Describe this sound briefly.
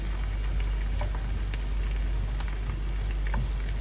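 Chicken pieces and chopped parsley sizzling steadily in oil in a non-stick frying pan while being stirred with a wooden spatula, with scattered light clicks.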